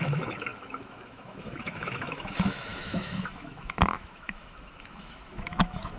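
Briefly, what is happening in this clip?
Scuba regulator breathing underwater.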